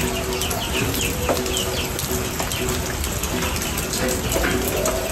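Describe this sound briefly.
Small birds chirping in quick, repeated short notes, over the crackle and hiss of a wood fire burning under a large covered cooking pot.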